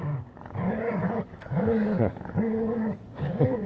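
Airedale terriers growling at each other while play-fighting over a stick: a run of about five short growls, each rising and falling in pitch.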